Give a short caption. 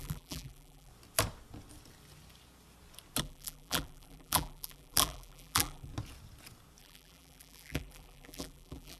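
Clear slime being stretched, folded and pressed by hand, giving off scattered sharp clicks and pops, sometimes in quick little clusters.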